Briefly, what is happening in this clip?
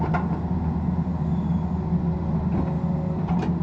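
Tracked hydraulic excavator's diesel engine running steadily while it digs, with scattered sharp clanks and scrapes of the steel bucket against rock and gravel.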